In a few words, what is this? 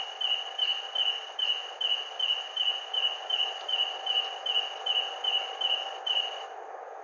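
cricket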